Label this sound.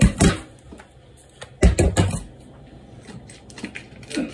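sink water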